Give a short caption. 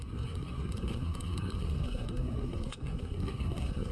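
Mountain bike descending a dirt singletrack.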